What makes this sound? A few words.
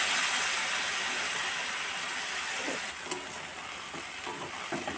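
sizzling pan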